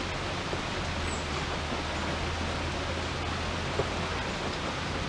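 Room tone: a steady hiss with a low hum underneath, and a single faint click a little over three and a half seconds in.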